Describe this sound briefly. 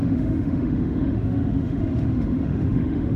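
Steady low cabin drone of a Boeing 737-700 in flight, heard from a seat over the wing: its CFM56-7B turbofans and the rushing airflow blend into an unbroken rumble.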